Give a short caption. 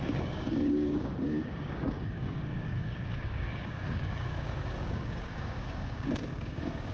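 Enduro dirt bike engine running under throttle on a forest trail, heard from the rider's helmet.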